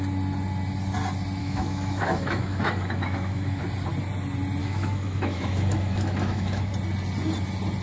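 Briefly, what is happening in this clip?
JCB 380 tracked excavator's diesel engine running steadily under working load.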